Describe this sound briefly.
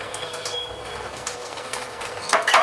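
Dishes being washed by hand at a kitchen sink: cups, a mug and a steel tumbler knock and clink against the sink and each other.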